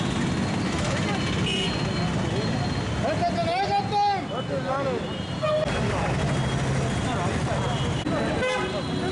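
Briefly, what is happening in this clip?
Men shouting slogans in several spells, over steady street traffic noise with a vehicle horn.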